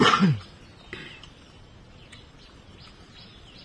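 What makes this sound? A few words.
voice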